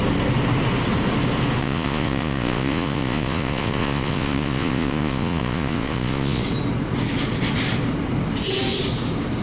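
Heavy truck's diesel engine running steadily at low speed. A few short hisses come in after about six seconds, the loudest about nine seconds in, typical of the truck's air brakes.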